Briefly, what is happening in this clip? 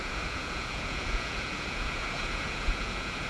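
Steady wash of surf around the wading angler, with wind buffeting the microphone in low rumbles now and then and a few sharp knocks.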